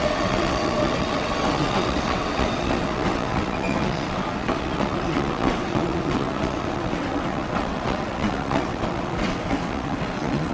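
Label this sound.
train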